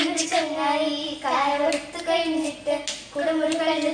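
A young girl singing a slow tune in long held notes, with sharp hand claps keeping time about once a second.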